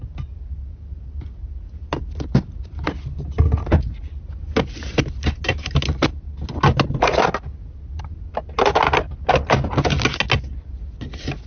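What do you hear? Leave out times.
Pens and stationery handled in a metal tin pencil case.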